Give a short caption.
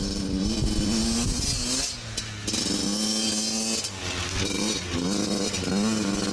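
Yamaha YZ motocross bike engine revving hard as it is ridden, its pitch rising and falling with the throttle.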